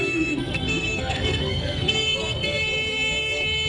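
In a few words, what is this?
motorcycle horn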